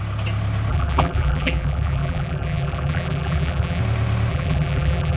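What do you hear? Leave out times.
Diesel engine of a Case 580 Construction King backhoe loader running steadily under load. Over it come repeated sharp cracks and crunches of splintering wood as the bucket tears out and rakes through the garage's timber roof framing.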